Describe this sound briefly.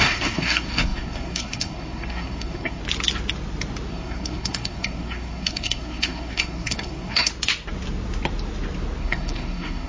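A kitchen knife shredding a wedge of raw cabbage on a wooden cutting board.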